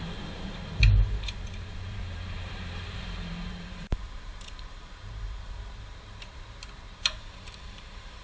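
Hand tools and metal parts being handled on an engine's valve cover: a few separate sharp clicks, with a dull thump about half a second in, over a low steady hum.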